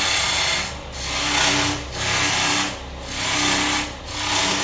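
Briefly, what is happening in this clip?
Wood lathe running with a steady hum while a turning tool roughs down a spinning wooden hammer handle.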